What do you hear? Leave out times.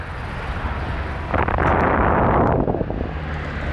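Motorcycle engine running steadily while riding, with wind rushing over the microphone.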